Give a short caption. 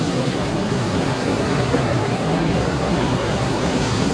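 Steady roar of wind and breaking surf, with the wind rushing over the microphone.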